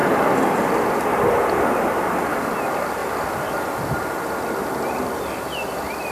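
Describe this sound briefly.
Twin-engine jet airliner on final approach, heading away.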